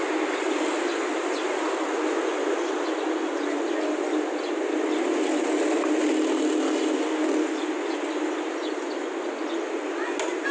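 Steady street traffic noise, louder for a moment about six seconds in as a vehicle passes close by. A single sharp click near the end.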